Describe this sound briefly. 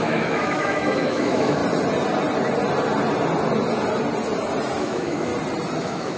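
Steady whirring buzz of micro FPV racing drones, their small electric motors and propellers running as they fly the course.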